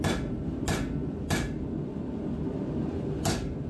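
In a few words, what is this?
hammer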